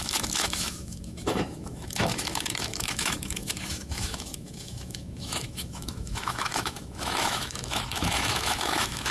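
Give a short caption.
Crunchy objects being crushed under a car tyre: an irregular run of crackling and crunching, with several sharp, loud snaps.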